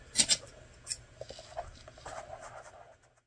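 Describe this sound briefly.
Soft rustling and rubbing of leather and thread being handled, with a few light ticks and taps.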